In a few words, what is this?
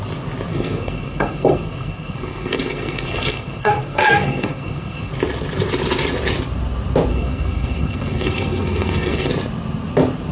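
ladle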